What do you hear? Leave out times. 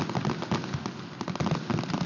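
Fireworks display.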